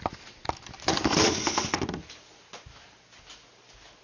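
Handling noise from a video camera being set down: a few sharp knocks and clicks, then a louder rustling scrape of a hand against the camera from about one second to two, then a single faint knock.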